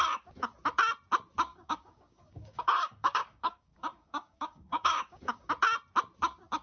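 Chicken clucking: a quick run of short clucks with a louder, longer squawk every second or two.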